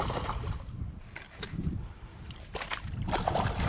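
Irregular splashing and sloshing of shallow river water as a hooked bass is played up to a landing net, with wind rumbling on the microphone.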